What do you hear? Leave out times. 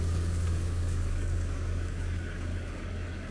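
Case IH Quadtrac tractor's diesel engine running steadily under load as it tows a Morris air seeder cart and seeding bar past, a deep steady drone.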